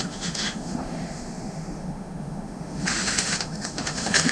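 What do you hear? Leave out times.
Thin plastic bag crinkling and rustling in irregular bursts as hands rummage through the loose rubber seals and O-rings inside it.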